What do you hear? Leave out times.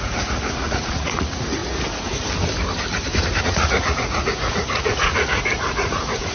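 A German Shepherd-type dog panting steadily and rhythmically, with scattered small clicks and rustles.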